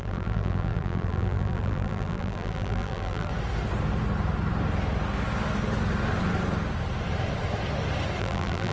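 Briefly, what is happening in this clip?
Scania V8 diesel truck engine running while driving, heard from inside the cab over road noise, its note shifting a few times.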